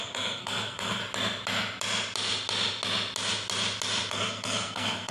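Soft-faced hammer lightly tapping a tight-fitting bolt through a crankshaft: an even series of sharp taps, about three a second.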